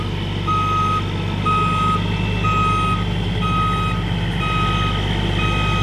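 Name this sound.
reversing alarm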